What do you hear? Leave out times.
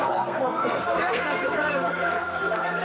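Several people talking at once: overlapping group chatter.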